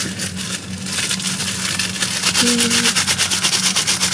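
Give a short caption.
Crinkling rustle of something small being rubbed and worked between the hands: a fast run of tiny crackles.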